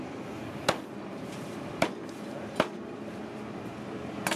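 Large knife chopping roast pork on a cutting board: sharp single chops about a second apart, with a quick double chop near the end, over a steady background hum.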